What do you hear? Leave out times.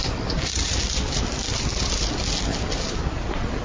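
Paper facing being peeled off a freshly set mosaic border.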